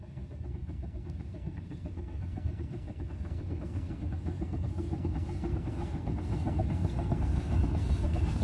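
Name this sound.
steam train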